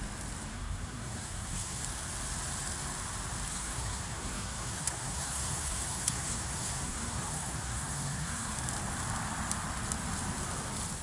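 Sausages sizzling and crackling over hot coals on a small charcoal grill, with a steady low rumble underneath and a few sharp clicks about midway and near the end.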